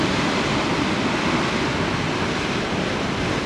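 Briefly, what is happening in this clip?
Sea surf washing against a rocky shore: a steady rush of water that slowly swells and eases, with louder surges now and then.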